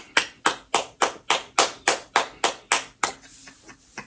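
One person clapping their hands in a steady rhythm, about three to four claps a second. The claps stop about three seconds in, followed by a few soft ones.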